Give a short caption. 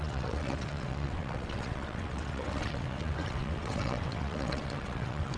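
Steady wind rumble on the microphone out on open water, with a few faint ticks.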